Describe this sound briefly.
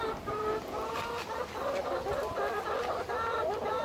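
Domestic chickens clucking.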